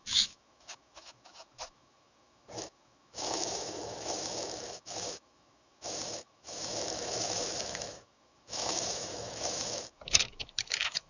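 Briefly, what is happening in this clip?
Close-miked makeup-repair handling sounds: scattered clicks and taps of tools on glass and metal, and a metal spoon stirring powder in a glass jar.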